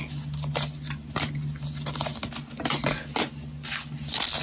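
Baseball cards being flipped and slid against each other, a scatter of light clicks and ticks. About four and a half seconds in, the foil wrapper of a trading-card pack starts crinkling loudly as it is handled for tearing open.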